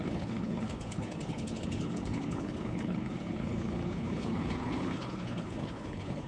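Vintage Vespa scooter's single-cylinder two-stroke engine running under way. Its pitch climbs slowly for about five seconds, then eases off near the end.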